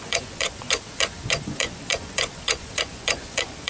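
Quiz-show countdown timer: a steady clock ticking at about three ticks a second, marking the team's time to answer the question.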